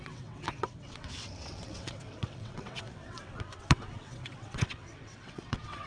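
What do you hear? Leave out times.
A basketball bouncing on a hard outdoor court: sharp single thuds at irregular intervals.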